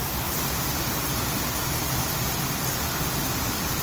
Soundscapes > Nature
STORM-Samsung Galaxy Smartphone, CU Rainshower, Thunder Rumble, Then Booms Nicholas Judy TDC
A rainshower with thunder rumbles, then one thunder boom.
rainshower, thunder, boom, rumble